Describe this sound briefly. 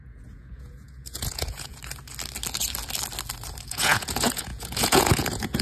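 Foil wrapper of a 2024 Bowman baseball card pack crinkling and tearing as it is ripped open by hand.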